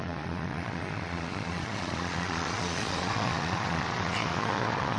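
Steady outdoor background noise, a low rumble with a hiss over it, with one faint tick about four seconds in.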